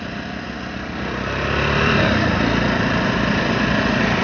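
Two motorcycles riding side by side, heard from on board the Jawa Perak with a Bajaj Avenger 220 alongside: steady engine drone mixed with wind and road noise. The sound swells over the first couple of seconds as the bikes pick up speed, then holds steady.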